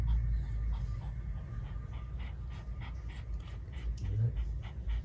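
Toy poodle in labour panting rapidly, about three quick breaths a second, with one brief faint whine about four seconds in.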